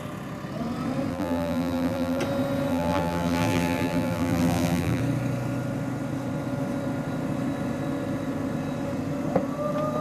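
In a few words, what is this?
backhoe loader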